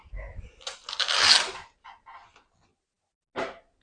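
Velcro strap of a Total Gym ankle cuff being pulled open: one tear lasting under a second, about a second in, with a soft low bump of handling just before it.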